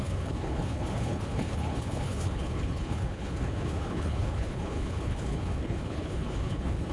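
Steady deep rumble under an even hiss of rain, with no breaks or distinct strikes.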